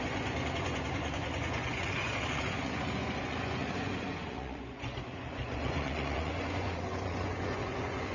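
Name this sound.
diesel engine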